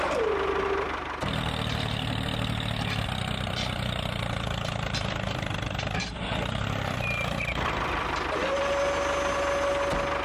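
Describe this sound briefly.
Tractor engine sound running steadily.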